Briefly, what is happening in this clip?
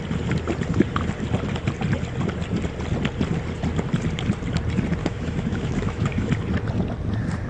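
Steady hiss of water escaping under pressure from a ruptured underground pool return pipe, with a few faint clicks: the sound of a broken pipe under pressure.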